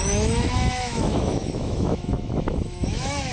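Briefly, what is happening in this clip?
Electric motor and propeller of an RC F-16 profile parkjet in flight, a whine that rises and falls in pitch as it changes throttle and passes close.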